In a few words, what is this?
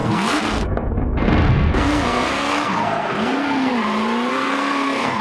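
drift car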